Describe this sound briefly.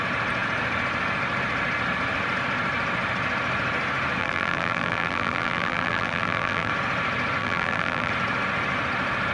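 Mikron WF21C milling machine cutting metal with a 10 mm HSS end mill.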